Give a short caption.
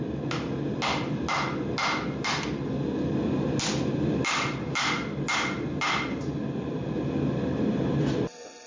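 A steady forge noise gives way to hammer blows on a glowing steel billet on the anvil: two quick runs of about five ringing strikes each, forge-welding fluxed surface cracks to smash them flush.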